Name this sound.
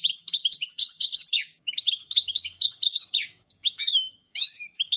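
songbird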